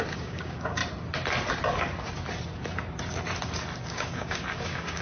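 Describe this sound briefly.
Scattered light clicks and knocks of kitchen items being handled and set down on a counter.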